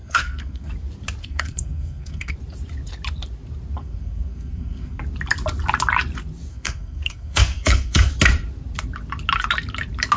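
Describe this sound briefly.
Clear water slime being stretched, squished and pressed flat by hand, making wet, sticky clicks and crackles.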